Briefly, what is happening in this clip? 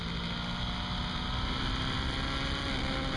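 Honda CB500 motorcycle engine heard from onboard, its pitch rising and falling as the rider eases off and opens the throttle through the bends, with a steady rush of wind noise.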